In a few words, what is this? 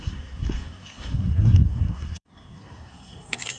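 bird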